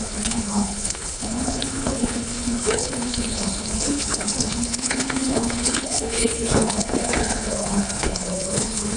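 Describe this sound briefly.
Eggs sizzling as they fry in the cups of a multi-cup pan. Scattered small clicks and scrapes come from a metal spoon and a knife nudging and turning the eggs against the pan.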